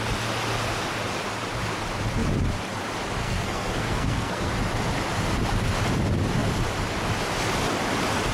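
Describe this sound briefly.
Wind buffeting the microphone over a steady wash of sea and surf.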